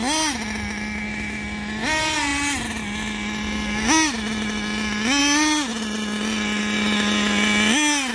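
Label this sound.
RC car engine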